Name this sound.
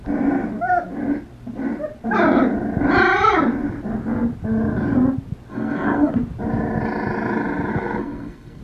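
puppy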